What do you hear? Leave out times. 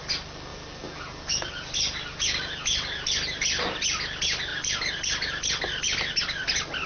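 A dachshund yelping and whining in high-pitched cries.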